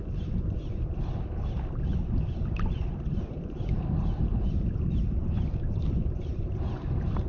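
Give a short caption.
Wind buffeting the microphone over water sloshing around a wading angler's legs on a shallow reef, a steady low rumble.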